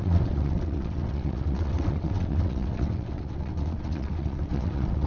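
A car driving over a desert track, heard from inside the cabin: a steady, low rumble of engine and tyres.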